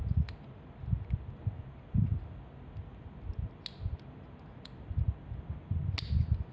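Small hand-tools and small parts being handled. Rustling and bumping throughout, with four short sharp clicks spread through.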